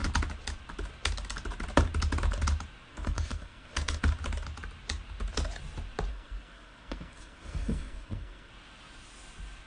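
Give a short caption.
Fast typing on a computer keyboard.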